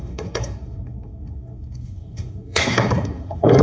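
PVC pipe being cut with a yellow ratcheting scissor-type pipe cutter: a few faint clicks from the cutter, then two loud cracks about a second apart near the end as the blade snaps through the pipe.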